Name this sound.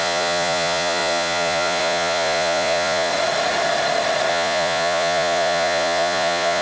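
hair dryer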